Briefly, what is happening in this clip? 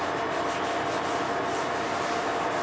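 Gloved hand rubbing boiled linseed oil along a wooden axe handle, a faint, uneven scuffing of glove on wood. Under it runs a steady hum with a constant tone, the running of a window-style air conditioner.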